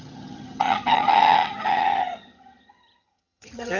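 A rooster crowing once: one long, broken crow starting about a second in and ending a little past two seconds, over a low steady hum.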